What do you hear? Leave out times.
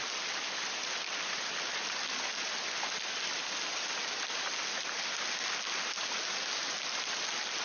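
Steady rain falling on forest leaves: an even hiss thick with many small drop ticks, with no let-up.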